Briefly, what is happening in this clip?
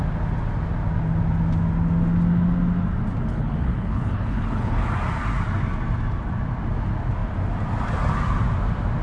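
Car interior road noise while driving in traffic: a continuous low rumble of tyres and engine with a steady low drone, swelling now and then.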